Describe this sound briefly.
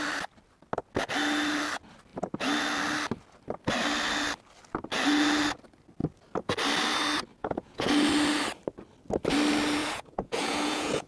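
Craftsman cordless drill/driver running in about twenty short bursts, one after another, each a steady motor whine, as it backs Phillips-head screws out of a wooden box lid.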